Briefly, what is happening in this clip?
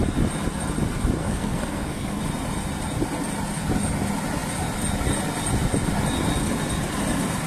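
Inclined conveyor running under power, its drive and chain making a steady, loud mechanical noise.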